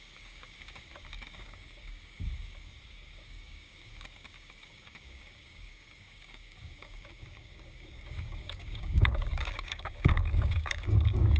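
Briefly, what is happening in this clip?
Canoe moving through shallow floodwater, heard through a camera mounted on its bow: a few sharp knocks against the hull.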